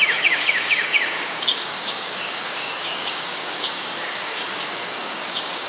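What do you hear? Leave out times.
Insects chorusing in a steady high-pitched drone, joined now and then by short runs of rapid pulsing trills.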